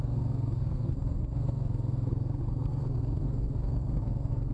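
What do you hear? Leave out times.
Honda ATV's single-cylinder four-stroke engine running at a steady pace while riding across rough grassland.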